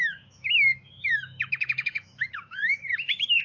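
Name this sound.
babbler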